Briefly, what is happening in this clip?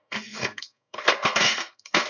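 A metal card tin clattering and knocking as it is pulled from its cardboard box and its lid and tray are set down on a wooden table.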